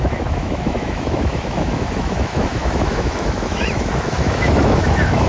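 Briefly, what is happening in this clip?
Ocean surf breaking and washing up the shore, a steady loud rush of water, with wind buffeting the microphone.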